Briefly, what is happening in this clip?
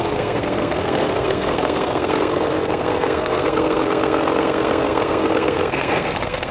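Racing go-kart engine heard from onboard, running at high revs.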